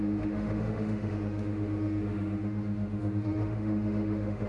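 BMC 827 truck's diesel engine running at a steady idle through a custom resonant 'singing' exhaust, giving a deep droning note.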